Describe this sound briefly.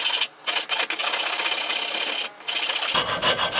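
A rasp filing a block of wood clamped in a vise.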